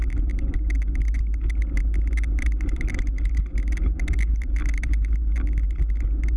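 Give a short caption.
Mountain bike riding over ice and hard-packed snow, heard through a camera riding along: a steady low rumble with constant small rattles and clicks.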